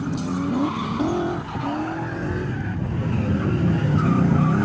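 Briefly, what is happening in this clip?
Two cars drifting in tandem: their engines rev hard and rise and fall again and again under the throttle, over the screech of sliding tyres.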